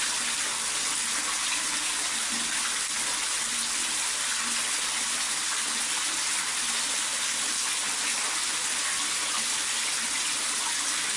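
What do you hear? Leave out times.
A stream of water pouring into a concrete koi tank, splashing steadily on the water's surface.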